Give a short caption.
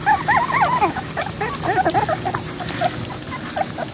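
A litter of four-week-old American pit bull terrier puppies whining, many short high squeals overlapping in quick succession.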